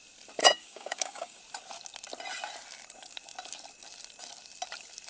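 Onion and capsicum frying in hot oil in a kadai while being stirred with a metal spoon: a soft sizzle with scattered scrapes and light clicks, and one sharp metal clink with a brief ring just under half a second in.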